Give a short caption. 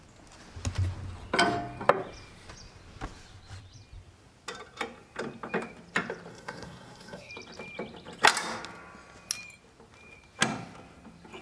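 Metal clinks, clicks and rattles of a Husqvarna lawn tractor's mower deck pins being worked loose and pulled out by hand. They come in irregular clusters of sharp knocks.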